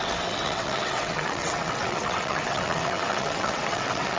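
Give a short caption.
Mutton gravy bubbling at a steady boil in a pressure cooker pot while a perforated metal ladle stirs it, with a few light clicks as the ladle touches the pot.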